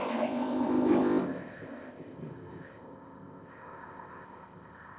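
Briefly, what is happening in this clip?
Turbocharged VW Scirocco R36 (3.6-litre VR6) accelerating hard toward and past, its engine note climbing in pitch as it approaches.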